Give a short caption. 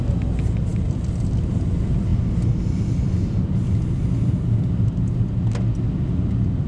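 Steady low rumble of a car's engine and tyres, heard from inside the car as it drives through a long road tunnel.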